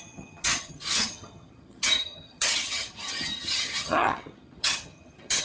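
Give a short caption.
Steel swords clashing in a fencing bout: a quick, uneven run of a dozen or more sharp strikes, each with a brief metallic ring.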